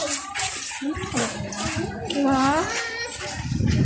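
Voices talking at some distance, a child's voice among them, over a faint rushing noise.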